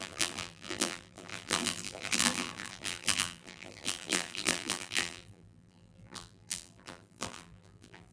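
Dishes and utensils clattering in a stainless steel sink as they are washed. A quick run of knocks and clinks lasts about five seconds, then comes a few scattered clinks.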